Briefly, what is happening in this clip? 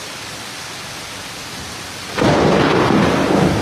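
Heavy rain falling with a steady hiss.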